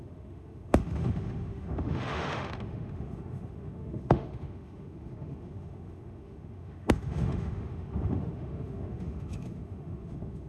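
Aerial firework shells bursting: three sharp bangs, about half a second in, near the middle and about six and a half seconds in, each followed by a low rumble. A brief hiss comes about one and a half seconds in.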